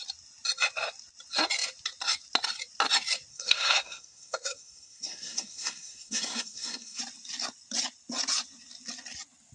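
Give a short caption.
Metal spatula stirring and scraping in a steel wok, with many quick strokes, while food sizzles in hot oil.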